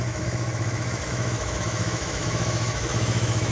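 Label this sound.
tractor engine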